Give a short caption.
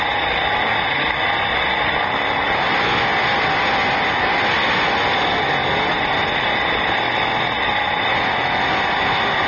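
Sprint car V8 engine running at racing speed, heard from inside the cockpit: a loud, steady drone with little change in pitch.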